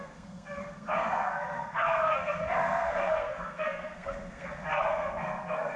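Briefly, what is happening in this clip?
A pack of beagles baying together, many voices overlapping almost without a break: hounds running a rabbit's track.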